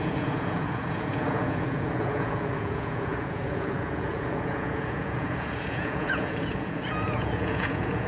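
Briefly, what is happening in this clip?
Chevrolet Impala SS driving slowly toward the listener, its engine running low and steady under a constant hiss of outdoor noise.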